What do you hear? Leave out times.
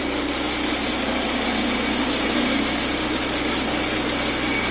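Woodland Mills HM122 portable bandsaw mill sawing a jack pine log: its small gas engine running under load while the band blade cuts steadily.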